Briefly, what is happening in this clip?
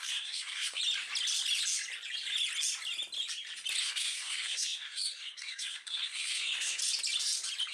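A flock of caged budgerigars chattering and chirping continuously, with many rapid, overlapping high calls.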